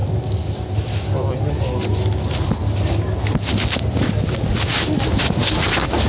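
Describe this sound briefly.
Handling noise from a phone recording with its picture covered: dense rustling, clicks and knocks on the microphone.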